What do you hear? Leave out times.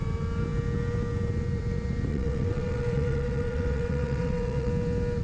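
Sport bike engine heard from on board at speed on a track.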